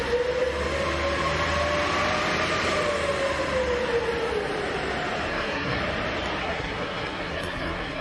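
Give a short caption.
A transit bus pulling away.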